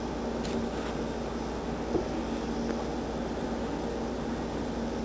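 Steady low electrical hum and hiss, with a few faint clicks.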